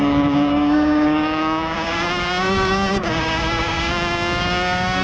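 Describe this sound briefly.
Suter MMX 500 two-stroke V4 racing engine revved on a dyno.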